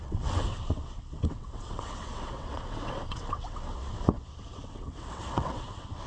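Scattered knocks and clunks on a fishing boat, the loudest about four seconds in, over a steady low rumble.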